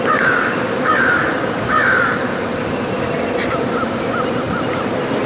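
A crow cawing three times, about a second apart, then a short run of quick chirps from a smaller bird. Underneath is the faint steady hum of honeybees around the broken hive.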